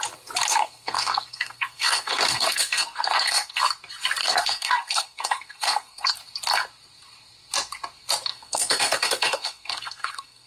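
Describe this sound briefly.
Clear slime being squeezed and stretched by hand, with dense clicking and popping in bursts.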